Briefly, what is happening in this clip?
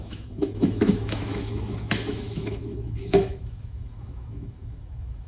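Motor oil pouring from the spigot of a bag-in-box container into a plastic measuring jug.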